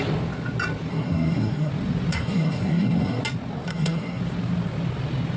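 A metal spoon clinking against an aluminium pot four times as pork hocks are turned in it, over a steady low hum.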